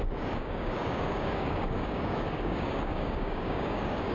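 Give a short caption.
Steady, loud rush of the Plitvice Lakes waterfalls pouring into the pools below.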